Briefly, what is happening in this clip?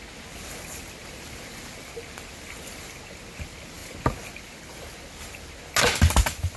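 Splitting maul chopping well-seasoned hard oak on a chopping block, which is like hitting concrete.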